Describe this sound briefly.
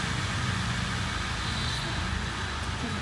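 Steady low hum and rushing noise, with faint voices in the background.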